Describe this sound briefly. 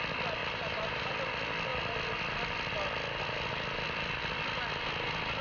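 Tandem paramotor's backpack engine and propeller running steadily in flight, a constant drone.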